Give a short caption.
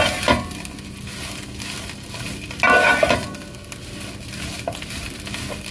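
Wooden spoon stirring and pressing fried chopped herbs in a nonstick pan, over a faint steady sizzle.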